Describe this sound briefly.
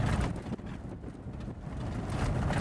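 Vehicle driving on a gravel road: a steady rumble of engine and tyres on loose stones, with wind buffeting the microphone.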